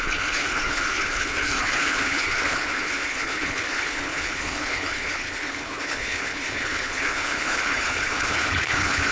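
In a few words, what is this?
river rapids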